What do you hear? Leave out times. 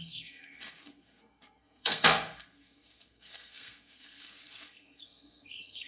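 White packing sheets being pulled out of a new air fryer oven's chamber: rustling and crinkling.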